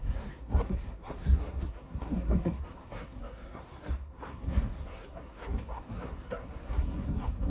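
Golden retriever panting and scuffling while play-wrestling with a person on a rug, with irregular dull thumps of bodies and paws hitting the floor.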